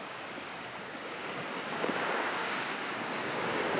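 Sea surf breaking on a beach: a steady wash of waves, surging louder about two seconds in and again near the end.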